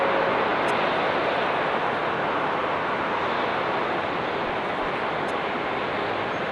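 Jet airliner engine noise, a steady rushing sound that slowly fades. A thin whine stops under half a second in.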